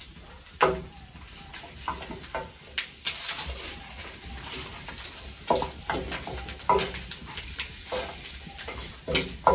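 A wooden spoon stirring pork pieces frying in a glazed clay cazuela, knocking and scraping against the clay at irregular moments, about once every second or two, over a faint frying sizzle.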